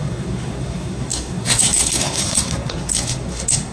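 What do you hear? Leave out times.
Light metallic clinking and clicking from a small cat toy on a string as a kitten bats it.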